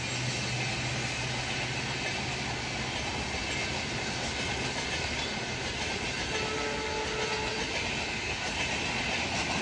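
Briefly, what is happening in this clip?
A passing express train's LHB passenger coaches rolling by at speed, a steady rumble with wheels clattering over the rail joints.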